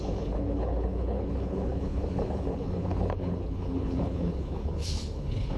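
Vintage electric tram, a 1911 Hurst Nelson car, running along street track, heard from its open front platform: a steady low rumble of wheels on rails and the running gear. A short hiss of air cuts in about four and a half seconds in.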